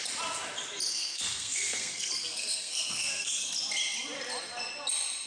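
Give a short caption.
Basketball game play in a gym: sneakers squeaking on the hardwood court in many short high squeals, a basketball bouncing, and players' voices, all in the echo of a large hall.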